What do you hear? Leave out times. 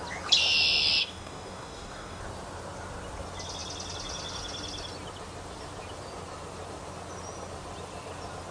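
Tree swallow twittering.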